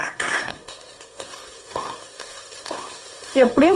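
Spatula stirring cooked white rice into fried vegetables in a frying pan: scraping and tapping against the pan, loudest about half a second in, then softer scrapes.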